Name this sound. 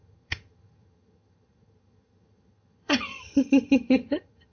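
finger snap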